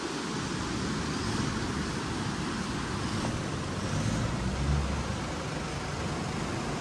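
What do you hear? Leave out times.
Engines of Toyota Hilux pickup trucks crawling one after another over a sandy, root-strewn bump.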